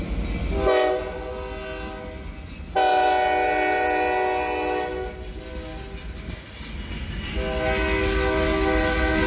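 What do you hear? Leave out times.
Norfolk Southern GP38-3 diesel locomotive approaching and passing, its rumble building, while its multi-note horn sounds two long blasts, a short one and a final long one: the standard grade-crossing signal. Freight cars roll by behind it, clicking over the rail joints.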